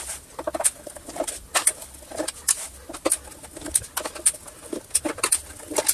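Hand screwdriver backing screws out of the plastic top of a Dyson DC33 cyclone: a string of sharp, irregular clicks, about two or three a second.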